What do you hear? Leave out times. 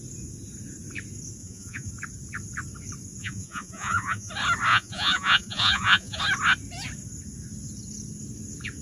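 Jungle bush quail calling.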